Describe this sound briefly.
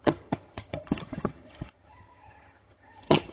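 Split firewood blocks knocking and clattering against each other as they are thrown onto a woodpile.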